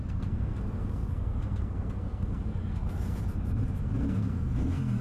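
Royal Enfield Super Meteor 650's 648 cc parallel-twin engine running steadily while the bike is ridden, its pitch rising and falling briefly near the end.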